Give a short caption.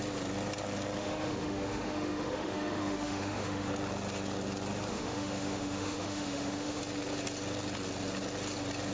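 Troy-Bilt TB360 walk-behind lawn mower engine running steadily while the mower mulches dry leaves. A few sharp cracks of debris hit by the blade.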